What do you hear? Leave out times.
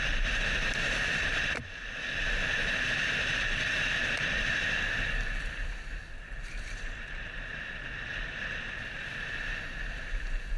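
Downhill mountain bike descending a dirt forest trail, heard from a helmet camera: wind rushing over the helmet and microphone along with the rattle of the bike and tyres on the dirt.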